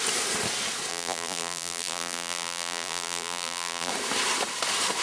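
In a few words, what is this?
rustling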